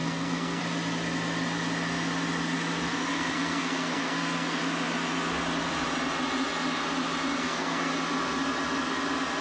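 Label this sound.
CNC mill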